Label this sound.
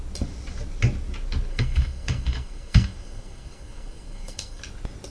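computer keyboard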